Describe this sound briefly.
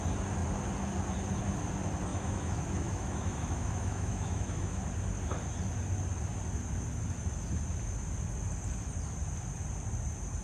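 Insects trilling at one steady high pitch over a low rumble of outdoor ambient noise.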